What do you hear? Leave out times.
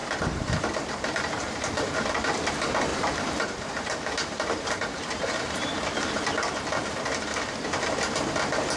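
Heavy rain pouring down in a steady hiss. It changes abruptly to light rain and dripping water, a patter of many small irregular taps and drips as the downpour eases.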